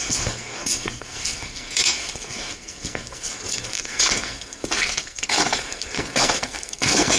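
Footsteps crunching in fresh snow, uneven short crackles that grow denser and louder near the end, with one sharp click about one and a half seconds in.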